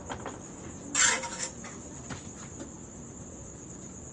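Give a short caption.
Metal cookware clattering.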